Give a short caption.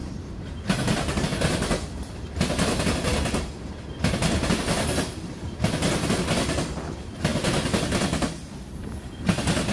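Freight cars rolling past close by: steel wheels clattering over the rail joints.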